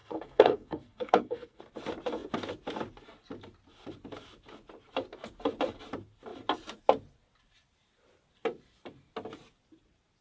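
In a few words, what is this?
bamboo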